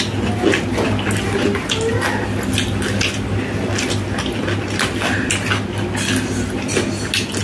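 Wet eating sounds: fingers squishing rice and omelette curry on plates, and mouths smacking while chewing, heard as many soft irregular clicks over a steady low hum.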